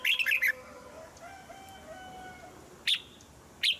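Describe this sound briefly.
Red-whiskered bulbul singing.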